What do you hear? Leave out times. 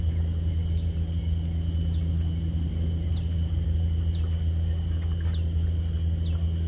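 A steady low hum.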